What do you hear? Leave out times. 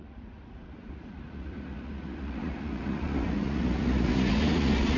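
Tobu 9050 series electric train passing close by, its wheels clacking in a regular run over the rail joints, with a thin steady whine.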